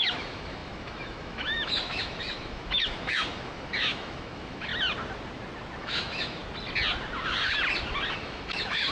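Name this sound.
bird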